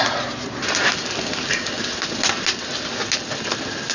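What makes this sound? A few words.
cooking pot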